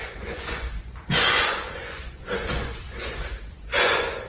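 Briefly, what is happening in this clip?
A man breathing hard during a set of alternating dumbbell snatches.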